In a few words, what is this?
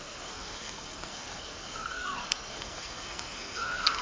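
roasted fish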